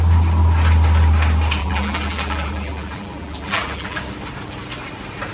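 Small, scattered clicks and scratches of a cockatiel's beak nibbling at its toes and nails, over a low hum that fades out about halfway through.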